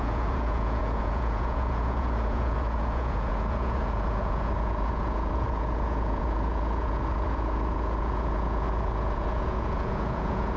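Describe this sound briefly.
A motor vehicle driving steadily, with a continuous low rumble of engine and road noise and faint engine tones that drift slightly up and down in pitch.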